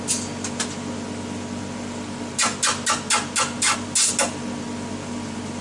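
Rainbow lorikeet giving a quick run of about seven shrill screeches, roughly four a second, after a few short chirps at the start. A steady low hum runs underneath.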